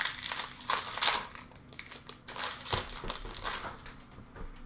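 Hockey trading cards being handled and flipped through by hand, an irregular crinkling rustle of cards sliding against each other with small taps.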